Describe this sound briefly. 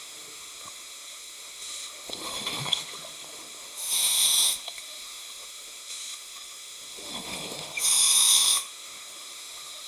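Scuba diver breathing through an open-circuit regulator underwater.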